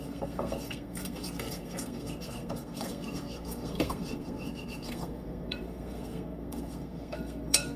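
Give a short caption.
A utensil stirring a marinade of olive oil, vinegar and herbs in a bowl: soft scraping and swishing.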